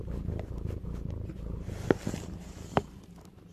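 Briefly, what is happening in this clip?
Domestic cat purring close to the microphone.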